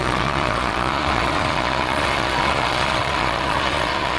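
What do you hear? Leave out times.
Belarus MTZ-82 tractor's four-cylinder diesel engine running steadily.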